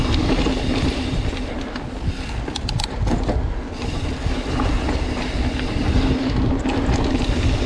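Mountain bike rolling fast over a dirt trail: wind buffeting the mount microphone over the tyre and frame rattle, with a few sharp clicks about two and a half seconds in.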